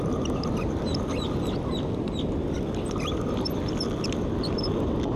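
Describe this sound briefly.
Steady rushing of wind and surf on the open sea, with many short high chirps scattered throughout.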